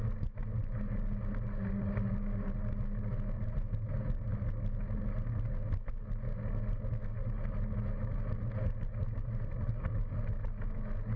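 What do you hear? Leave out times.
Steady low rumble of riding along a paved path: wind buffeting the microphone and wheel noise, with a faint steady hum above it.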